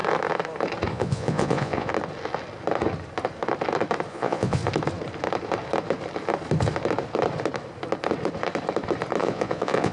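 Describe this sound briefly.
Aerial display fireworks going off without a let-up: a dense, rapid stream of cracks and pops.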